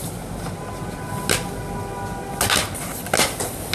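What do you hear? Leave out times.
Stiff trading cards and printed paper inserts handled and set down on a tabletop: a few separate sharp taps and clicks.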